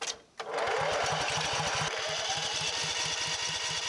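Portable generator's gasoline engine being cranked by its electric starter, jump-started from a truck battery: a couple of short bursts, then from about half a second in steady loud cranking at about five or six beats a second. It turns over without firing, in line with a fuel-starved carburetor.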